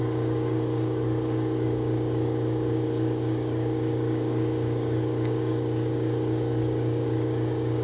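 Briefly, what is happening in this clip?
Light handling and rubbing noises.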